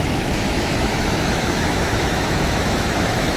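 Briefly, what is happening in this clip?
Steady rush of river water pouring through an open gate of a concrete weir.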